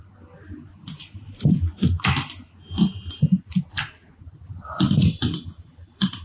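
Computer keyboard keys and mouse buttons clicking irregularly, in small clusters of clicks with short pauses between them, as shortcuts are keyed and objects are selected.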